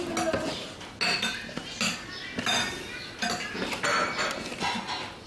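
A hand mixing crispy-fry powder and water into batter in a plastic tub: irregular wet scrapes and squishes, with sharp clicks and knocks from the tub about half a dozen times.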